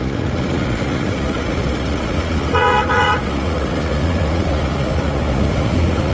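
Steady road traffic noise, with a vehicle horn honking twice in quick succession a little past the middle.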